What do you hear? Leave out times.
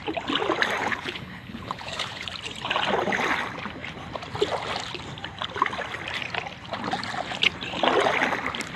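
Kayak paddle strokes in calm river water.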